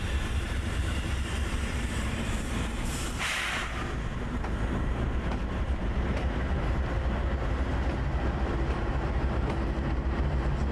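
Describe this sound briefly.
Several Union Pacific diesel-electric locomotives passing close by, their engines running with a heavy steady rumble over the noise of wheels on rail.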